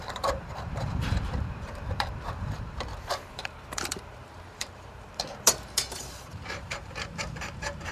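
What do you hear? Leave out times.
Scattered clicks, taps and light rattles of sheet-metal roof trim being handled and set in place.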